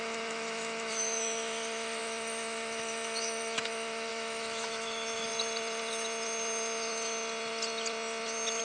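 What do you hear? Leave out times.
Steady hum of a Transit tilt-and-slide recovery truck's hydraulic pump running while the bed is tilted and a car is unloaded, with scattered clicks and knocks.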